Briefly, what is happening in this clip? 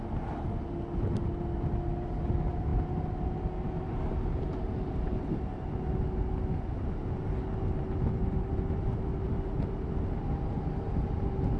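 BMW K 1600 GT's inline-six engine running at a steady pace, its note drifting slightly up and down in pitch, under a heavy low rush of wind and road noise.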